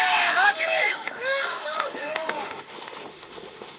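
Spectators beside the course shouting and cheering at close range as the rider passes, several high voices overlapping and fading out after about three seconds. A few sharp clicks come in the middle, and a quieter rushing noise of riding over dirt follows.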